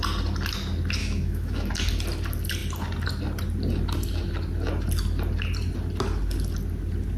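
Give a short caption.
Close-up chewing of a mouthful of rice with baby squid, heard as many short, irregular wet clicks, over a steady low hum.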